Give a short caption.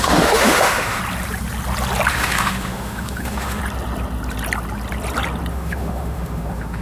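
Underwater water ambience: a steady low rumble with brief swishes of moving water now and then.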